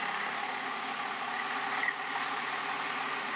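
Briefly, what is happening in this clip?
A motor running steadily.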